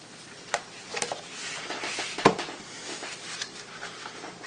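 Plastic lid being fitted onto a bowl and pressed down around its rim: a few clicks and knocks, the loudest about two seconds in, with the plastic rubbing and rustling between them.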